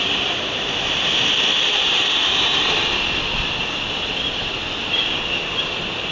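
Steady hissing road and traffic noise from riding a bicycle through city traffic, swelling about one and a half seconds in and then slowly fading, with a couple of faint ticks near the end.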